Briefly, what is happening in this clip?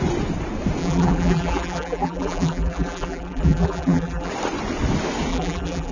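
Shallow sea water washing over sand at the shoreline while a bare foot splashes through it, wading. Wind buffets the microphone with low, irregular rumbling.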